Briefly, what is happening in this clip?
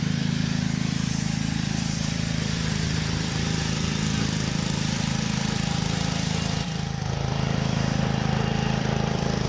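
Gas-engine pressure washer running steadily, with the hiss of a foam cannon spraying soap.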